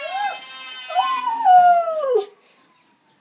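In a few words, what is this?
dog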